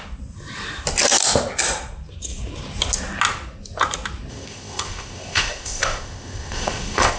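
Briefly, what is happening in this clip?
Toggle switches for an IMSAI front panel being set into their circuit board by hand, one after another: irregular small clicks and clacks of the switch bodies and paddles, with a few louder knocks among them.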